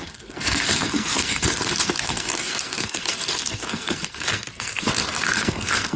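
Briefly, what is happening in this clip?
Plastic Priority Mail shipping envelope being handled and pulled open, crinkling and crumpling with irregular sharp crackles.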